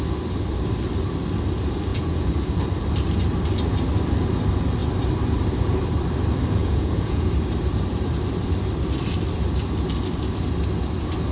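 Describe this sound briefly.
Steady low rumble inside a parked van's cabin, with small clicks and rustles of fishing line and a lure being handled.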